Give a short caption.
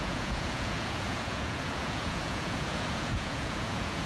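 Ocean surf washing on rocky shore, a steady, even rush of noise.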